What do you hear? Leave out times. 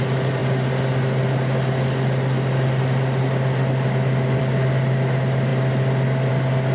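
Yanmar 4T100 rice combine harvester running steadily as it cuts and threshes rice.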